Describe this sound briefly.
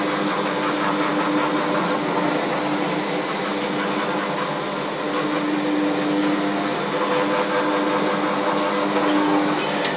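Electric hand mixer running steadily in a bowl, a constant motor hum.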